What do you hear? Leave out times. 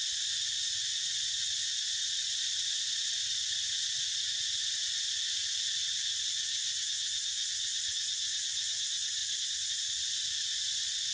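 Dense chorus of insects: a steady, high, unbroken buzzing drone.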